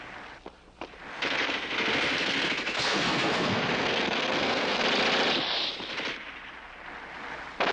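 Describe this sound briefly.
Heavy gunfire in a staged WWII firefight: rifles and automatic weapons firing almost without a break, in long stretches separated by a few brief lulls.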